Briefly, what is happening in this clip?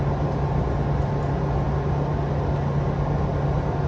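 Steady low mechanical hum of air conditioning, with an even hiss over it.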